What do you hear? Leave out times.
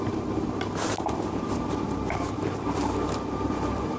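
A few faint clicks and taps of a plastic marker pen being handled and set against a hard phone case.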